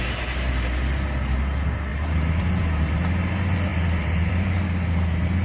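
A motor vehicle's engine running with a steady low hum. Its pitch steps up slightly about two seconds in, and it stops near the end.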